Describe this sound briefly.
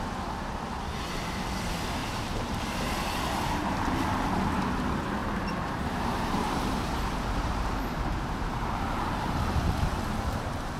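Street traffic on a wet road: vehicles passing with tyre hiss and engine rumble.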